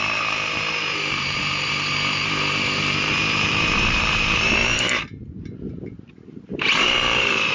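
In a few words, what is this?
drill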